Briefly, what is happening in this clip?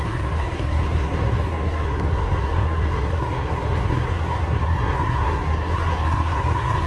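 Honda CBR900RR Fireblade's inline-four engine idling steadily.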